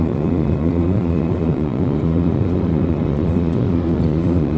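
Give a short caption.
Jet airliner's turbofan engines and airflow heard from inside the passenger cabin: a steady, even roar with a faint steady whine above it.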